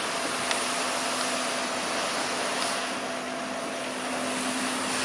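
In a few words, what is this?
wheel loader engine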